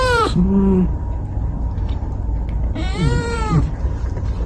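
Domestic cat meowing twice, two long drawn-out calls that each rise and then fall in pitch, about three seconds apart, with a short lower call just after the first.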